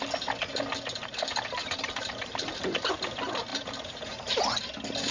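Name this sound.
hamster wheel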